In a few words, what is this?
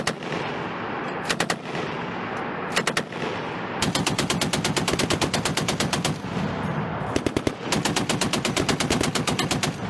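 machine gun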